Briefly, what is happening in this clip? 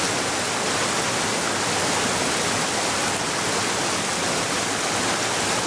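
Steady, loud rush of river rapids, white water running over rocks, with no break.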